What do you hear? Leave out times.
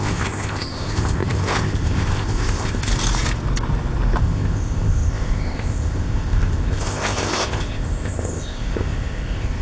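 Steady low rumble of a car driving slowly.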